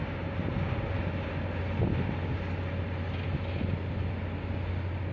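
Low steady drone of a large container ship's engine as it sails out of harbour, with a faint steady higher whine over it. Wind buffets the microphone, and there is a brief knock about one and a half seconds in.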